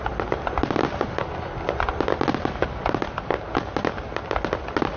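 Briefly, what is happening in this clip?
Starmine fireworks display.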